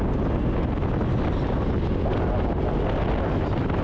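Loud, steady wind noise buffeting the microphone of a moving motorcycle.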